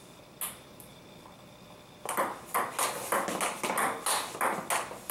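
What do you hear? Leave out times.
Table tennis ball clicking off paddles and the table.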